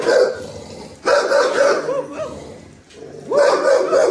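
A small dog barking in short, quick runs of two to four high barks, three runs in all, with a brief softer yelp between them.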